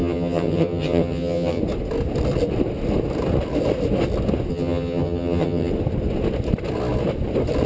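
Wind buffeting the microphone on a sailboat under way: a loud, steady, rough rumble, with a few faint clicks.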